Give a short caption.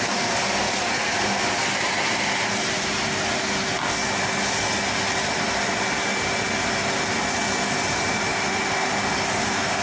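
Numatic Henry HVR200-22 cylinder vacuum cleaner running steadily on its higher of two speeds, its floor tool sucking on a carpet. There are a few sharp clicks.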